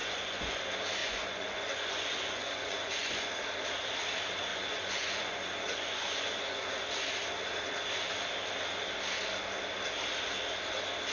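Battery-powered Hot Wheels track boosters whirring steadily while die-cast cars lap the orange plastic track. A brief swell comes about every two seconds as a car passes through a booster.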